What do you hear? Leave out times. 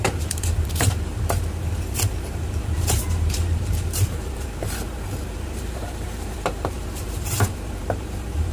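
Kitchen knife chopping on a plastic cutting board: irregular knocks of the blade striking the board.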